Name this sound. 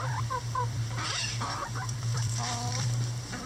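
chicken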